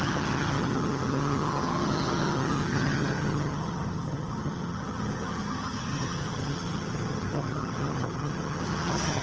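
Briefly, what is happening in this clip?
Riding in an electric tricycle's cabin: steady road and wind noise, with a low hum that slowly rises and falls in pitch.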